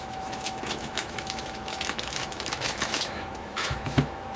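Quick small clicks and crackles of plastic packaging as game cards and hexagonal cores are worked loose from a Bakugan pack, with a soft knock about three and a half seconds in as they are set down on the play mat.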